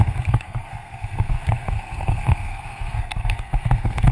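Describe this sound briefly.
Wind buffeting a helmet-mounted action camera on a fast mountain-bike descent, with tyres rolling over dirt and gravel and the bike rattling and knocking over bumps.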